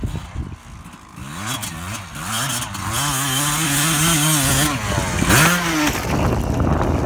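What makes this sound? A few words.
dirt bike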